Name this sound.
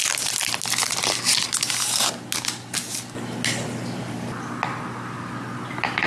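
candy wrapper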